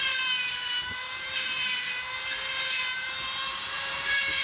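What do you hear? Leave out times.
Handheld die grinder running at high speed with a steady high whine. Its pitch dips several times as it is pressed into the steel wheel hub, with a scraping grinding noise over it.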